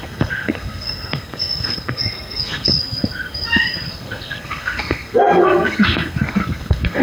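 A dog gives one short bark about five seconds in, the loudest sound. Before it come a run of five short high chirps and a few light clicks.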